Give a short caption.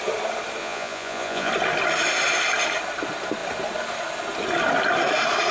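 Scuba diver breathing through a regulator underwater, heard through the camera housing.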